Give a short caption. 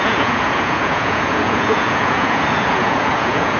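Steady rushing outdoor background noise, very even in level, with a thin, high, steady tone running above it.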